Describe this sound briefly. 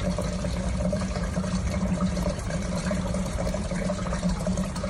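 Water running steadily in a fish pond's circulation, over a steady low hum.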